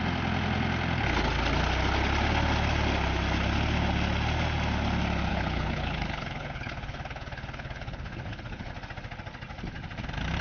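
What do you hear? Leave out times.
Mahindra 475 tractor's diesel engine running under load as it drags a cultivator through deep paddy mud, its pitch rising and falling several times with engine speed.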